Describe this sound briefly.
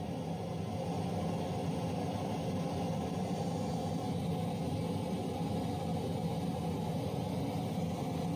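Loud, steady, bass-heavy test noise played through a large sound-system speaker stack while it is being measured and tuned.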